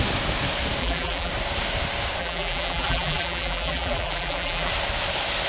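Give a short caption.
Riverside Geyser erupting: a steady rushing hiss of its water column and steam.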